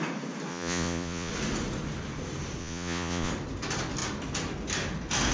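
Overhead garage door rolling open along its tracks, a continuous rumble and rattle that starts abruptly, with a series of sharp clacks in the middle. The rumble swells near the end, then dies away as the door finishes opening.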